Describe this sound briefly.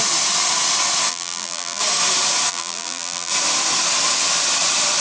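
Steady hiss of escaping steam from GWR 2884-class 2-8-0 steam locomotive 3803.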